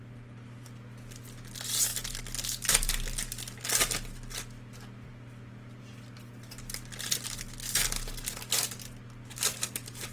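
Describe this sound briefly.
Foil trading-card pack wrappers crinkling and tearing open in several short bursts, with quieter pauses between.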